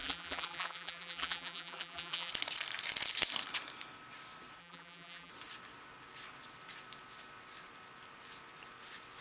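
Foil wrapper of a Yu-Gi-Oh booster pack crinkling and tearing as it is opened, for about four seconds. Then much quieter handling of the cards, with a few light clicks.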